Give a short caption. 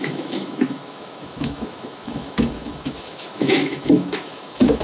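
Slices of raw potato and carrot being set down by hand on a parchment-lined metal baking tray: irregular soft taps and clicks, a few slightly heavier.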